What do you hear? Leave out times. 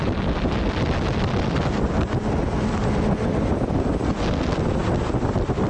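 Strong wind rushing over the microphone of a motorcycle riding at road speed, with the bike's engine a faint steady drone underneath.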